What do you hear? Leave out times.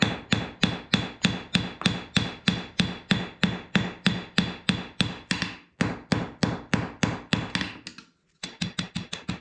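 Hand hammer striking a red-hot bar of bloomery phosphorus iron on an anvil.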